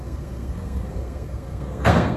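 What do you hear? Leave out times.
Steady low rumble of the ferry's engines.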